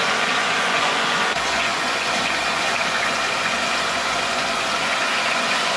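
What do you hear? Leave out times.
Chicken pieces deep-frying in a large wok of hot oil.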